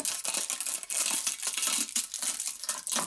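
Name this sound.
scrubbing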